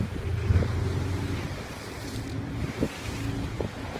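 Waves washing and splashing against rocks, with wind buffeting the microphone and a low drone underneath.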